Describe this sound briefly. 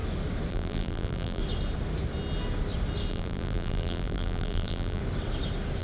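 Steady low rumble of wind buffeting the microphone and tyre noise from a bicycle rolling along a city street.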